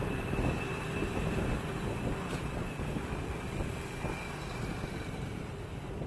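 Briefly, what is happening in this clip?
Motorbike ride heard from on the bike: the bike's engine running steadily under road and traffic noise, a continuous low rumble with no break.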